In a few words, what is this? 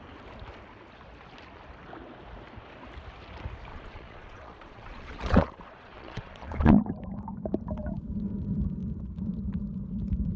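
underwater ambience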